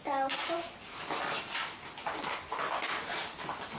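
Handling of a small box of plastic toys: irregular rustling, clicking and rattling of small hard pieces. A brief child's voice sounds just after the start.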